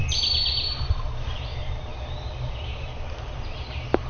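Songbirds singing in spring woodland over a steady low rumble, with a faint, distant wild turkey gobble among the calls. A single sharp click near the end.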